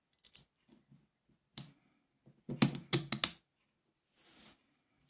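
Small steel parts of a miquelet flintlock lock clicking against each other as they are handled and fitted together by hand: a few scattered light clicks, then a quick cluster of sharper metal clicks about two and a half seconds in, and a soft rustle near the end.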